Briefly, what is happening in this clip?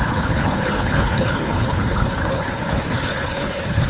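Radio-controlled car driving, its motor running with a steady whine over a rumble of wheels on rough ground.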